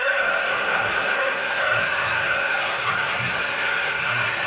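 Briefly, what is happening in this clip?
Precision Matthews PM-727M CNC-converted milling machine cutting holes in 2-inch angle stock with an end mill under flood coolant: spindle and cutting noise with a steady whine.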